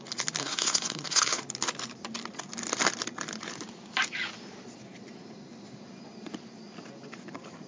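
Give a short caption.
A foil-wrapped football card pack being torn open and crinkled.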